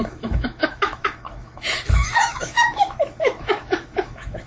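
People laughing hard: a quick run of short laughs, each dropping in pitch, heaviest in the second half.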